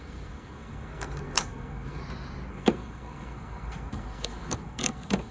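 Scattered small metallic clicks and taps as a brass cartridge case is set into a Hornady case trimmer and a cordless screwdriver is fitted to the trimmer's shaft, with the loudest clicks about a second and a half and three seconds in.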